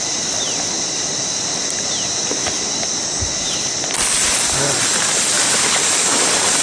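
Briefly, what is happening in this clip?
Steady high-pitched drone of insects.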